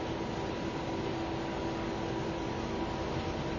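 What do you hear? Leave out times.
Steady machine drone with a constant hum, unchanging throughout, from engines and machinery running at a grape-receiving bay.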